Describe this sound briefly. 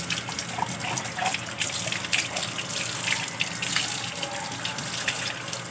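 Water from a garden hose running over a wet dog's coat and splashing onto a concrete floor: a steady hiss of flowing water with small irregular splashes and drips.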